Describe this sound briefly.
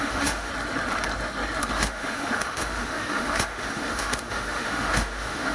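Water spraying and splashing inside a running Bosch dishwasher during its wash cycle, with a steady low hum underneath.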